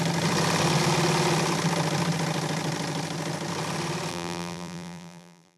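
Electric sewing machine running steadily, with a low motor hum and the rapid stitching of the needle, fading out near the end.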